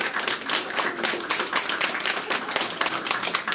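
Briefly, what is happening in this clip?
Audience applauding.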